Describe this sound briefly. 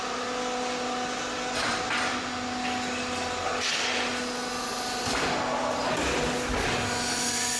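ENDEAVOUR-iF3500 automatic hydraulic fly ash brick press running through its pressing cycle, with a steady hum and repeated metallic clanks and knocks of the mould and pallet gear.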